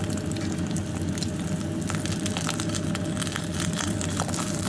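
Egg frying in oil in a cast-iron pan, a steady sizzle of fine, irregular crackles and pops as the white crisps at the edges, over a steady low hum.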